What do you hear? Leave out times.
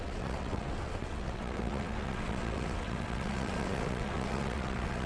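Polaris RZR XP 1000 side-by-side's twin-cylinder engine running steadily at cruising speed.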